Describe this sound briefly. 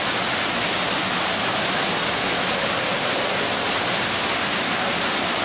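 An aquarium waterfall pouring steadily into the pool, making an even, continuous rush of water.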